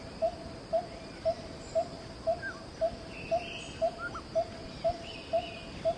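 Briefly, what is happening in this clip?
Forest ambience.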